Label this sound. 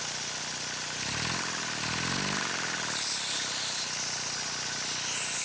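LEGO engine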